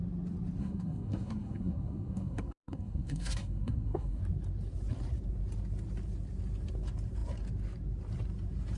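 Car interior: a steady low rumble of the running car, with a few light clicks and rustles of handling. The sound drops out completely for an instant about two and a half seconds in.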